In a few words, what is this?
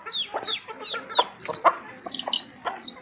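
chicken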